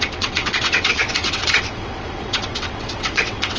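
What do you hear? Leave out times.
Filco mechanical keyboard with clicky Cherry MX Blue switches being typed on fast.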